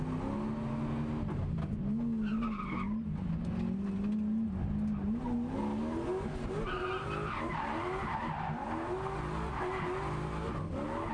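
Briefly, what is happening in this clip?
Turbocharged Lexus 1UZ-FE V8 in a drift car, heard from inside the cabin, revving hard and rising and falling in pitch again and again as it pulls away and drifts.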